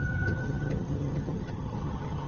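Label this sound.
truck engine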